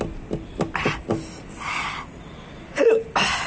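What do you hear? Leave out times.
A person making breathy mouth sounds.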